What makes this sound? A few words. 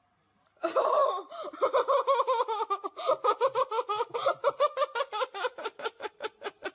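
laughter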